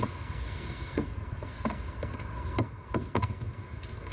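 Light clicks and taps of handling as things are moved about against the car's interior trim and window, irregularly spaced, over a low steady rumble.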